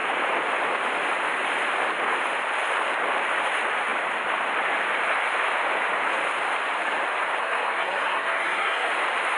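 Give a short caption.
Sea waves breaking and washing against a rocky shore: a steady, even hiss of surf.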